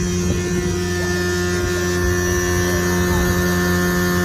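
Electric aerator motors on round shrimp ponds running with a steady hum.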